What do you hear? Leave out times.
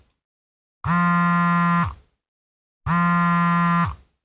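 Smartphone vibrating with an incoming call.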